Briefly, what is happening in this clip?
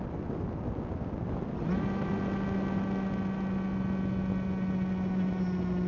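Camera drone flying, its propellers whining over a steady rush of wind on the microphone.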